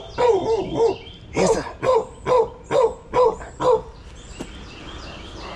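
Dog barking repeatedly, about two barks a second, stopping about four seconds in.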